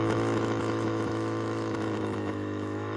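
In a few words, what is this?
motorcycle engine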